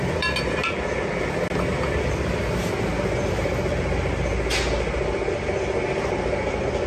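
Steady rumbling workshop background noise, with a few light metal clinks about half a second in and one more near five seconds as steel parts are handled.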